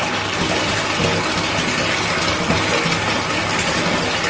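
Water running steadily into a filled bathtub, an even rushing splash with a low rumble.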